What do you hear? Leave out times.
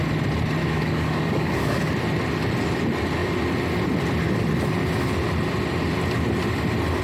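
Engine and road noise of a moving vehicle heard from inside the cabin: a steady drone with a low engine hum.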